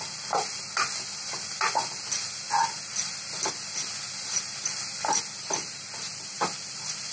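A wooden spatula knocks and scrapes against a nonstick kadhai while stir-frying chopped red amaranth leaves. About a dozen irregular strikes come roughly once or twice a second, over a steady faint hiss.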